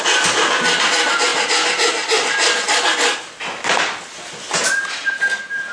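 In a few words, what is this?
wood scraping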